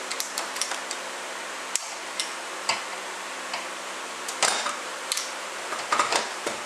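Irregular sharp metal clicks and ticks of a small hand tool tapping and prying behind a tapered snap ring that sits tight in the groove of a 42LE transmission's steel clutch drum.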